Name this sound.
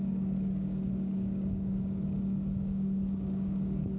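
lawn mower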